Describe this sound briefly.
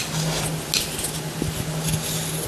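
Slime being handled by hand.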